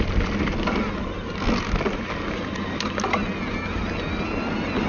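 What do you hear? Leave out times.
Bosch Performance Line CX mid-drive e-bike motor whirring steadily under pedalling load on a trail climb, with sharp clicks and rattles from the bike now and then.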